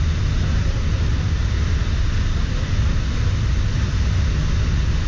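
Tall jungle waterfall pouring into its plunge pool: a steady, loud, deep rush of falling water.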